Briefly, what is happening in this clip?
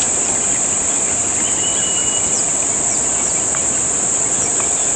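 A steady, high-pitched insect drone, with a few faint bird chirps.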